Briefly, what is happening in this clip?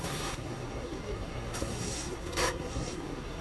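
Shrink-wrapped trading-card boxes handled and slid on a tabletop: four short rasping scrapes.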